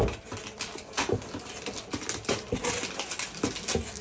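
Irregular light clicks and taps, about a dozen, from small parts and tools being handled during a laptop repair; the sharpest comes just after the start.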